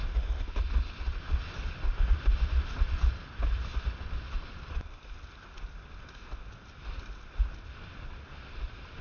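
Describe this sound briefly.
Wind buffeting an action camera's microphone in gusts over the rush and splash of water from a Starboard 94 windsurf board sailing across choppy water.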